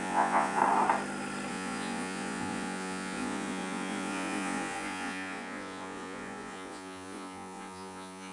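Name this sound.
espresso machine pump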